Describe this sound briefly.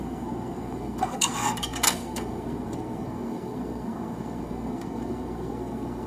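Handling noises of a small circuit board on a finned aluminium heatsink.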